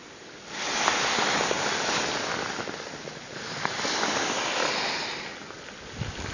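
Rustling hiss of grass and leaves brushing close to the microphone, with a few faint clicks. It rises suddenly about a second in, eases off twice, then cuts off abruptly.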